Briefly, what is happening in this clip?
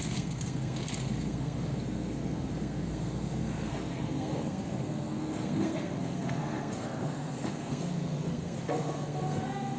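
Busy supermarket ambience.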